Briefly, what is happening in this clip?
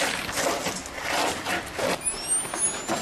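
Irregular clicks, knocks and rubbing from a handheld video camera being fumbled with to get its night view working.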